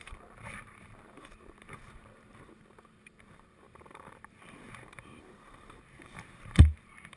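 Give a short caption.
Snowboard sliding and scraping over spring snow, picked up by a GoPro Hero 2 camera.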